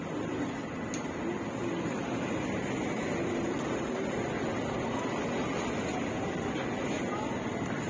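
Steady street ambience: an even rushing background noise with a thin constant whine, and faint snatches of distant voices.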